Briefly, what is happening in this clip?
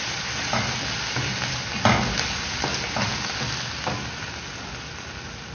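Sliced onions and green chillies frying in oil in a non-stick kadai, sizzling as a wooden spatula stirs and scrapes them, with irregular knocks of the spatula against the pan.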